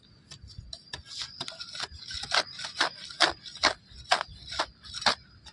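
Short, sharp scrapes of a flat metal hand blade (khurpi) cutting at the roots and soil under a rolled grass turf, repeated about twice a second.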